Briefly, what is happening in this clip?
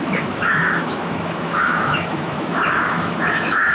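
Dawn chorus.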